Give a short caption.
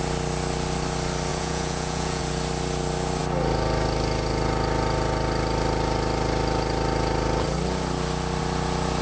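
Pressure washer running, with the hiss of water jets from a water broom's nozzles spraying under a truck onto concrete.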